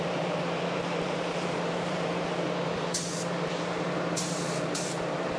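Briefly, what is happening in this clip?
Compressed-air spray gun spraying paint onto motorcycle parts, with short sharp hisses as the trigger is pulled.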